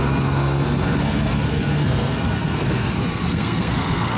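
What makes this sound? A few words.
road traffic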